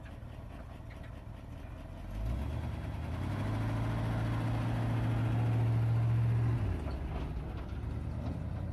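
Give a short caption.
Old 1973 International pickup truck engine running.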